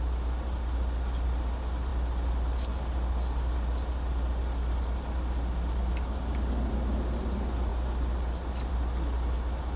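Idling truck engine heard inside the cab, a steady low rumble, with a few faint clicks and rustles from handling food.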